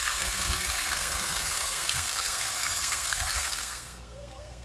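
Water rushing steadily, cutting off abruptly about four seconds in.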